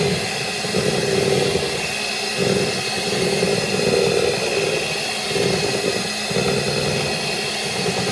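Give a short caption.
Electric hand mixer running steadily, its beaters churning through yellow cake batter in a bowl with an uneven slapping and knocking.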